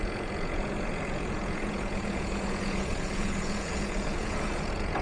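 Steady riding noise of mountain bikes rolling on a paved road: tyre hum and wind rush, with a faint steady hum through the middle.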